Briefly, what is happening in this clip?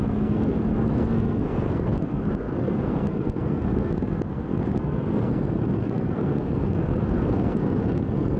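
Wind rushing over the microphone of a Triumph motorcycle cruising at road speed, heard as a steady, dense low rumble mixed with the bike's running engine.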